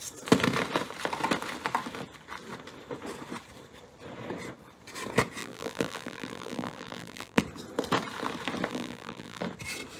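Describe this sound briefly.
Blocks of glitter-coated gym chalk crunching and crumbling in bare hands, with chunks and powder crackling as they are squeezed apart. The crunching is irregular, with frequent louder sharp cracks among the softer crackle.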